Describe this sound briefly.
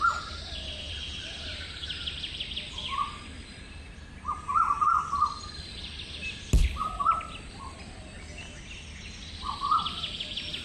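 Farm ambience track.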